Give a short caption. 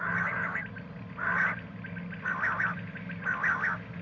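Common quail calling.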